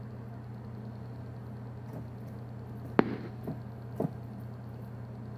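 A black-and-white tegu eating minced meat and greens from a tray: one sharp snap of its jaws a little past halfway, then two softer wet chomps, over a steady low hum.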